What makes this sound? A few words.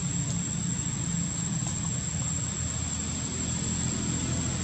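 background rumble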